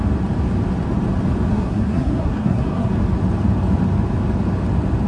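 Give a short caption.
Steady road and engine noise inside a moving car's cabin.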